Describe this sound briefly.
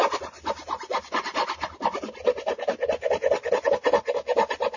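A hand tool rasping back and forth in fast, steady strokes against the painted wooden edge of an electric guitar body, scraping the paint off and shaping the square edge round.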